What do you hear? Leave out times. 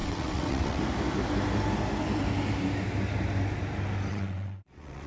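Steady motor-vehicle rumble with a low engine hum and road or traffic noise.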